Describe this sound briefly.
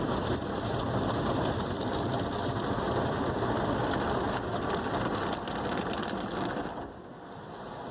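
Automatic car wash spraying water onto the car, heard from inside the cabin as a dense, rain-like drumming on the windshield and body.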